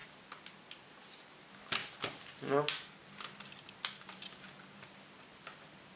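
Plastic case of a netbook being handled, turned over and pressed on: a few sharp clicks and knocks, the sharpest about four seconds in.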